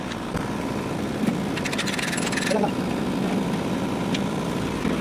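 Tractor engine idling steadily under metal clinks and a short scraping rattle about one and a half seconds in: the plough's hitch pin and clip being worked loose by hand, a clip bent by the strain.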